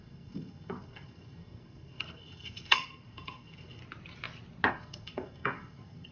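Scattered light clicks and knocks from hands handling a quadcopter frame and its wiring on a table. The sharpest comes about two and a half seconds in, with two more around four and a half to five and a half seconds in, over a steady low hum.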